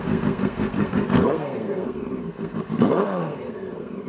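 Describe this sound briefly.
A Honda CB400 Super Four's inline-four engine running through an aftermarket muffler with its baffle removed.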